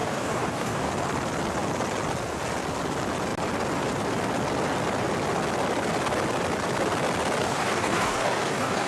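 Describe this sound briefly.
Loud, steady rushing of helicopter rotor noise mixed with wind, without speech, shifting in level at several edits.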